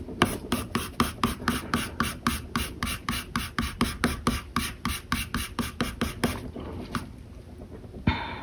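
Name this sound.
pencil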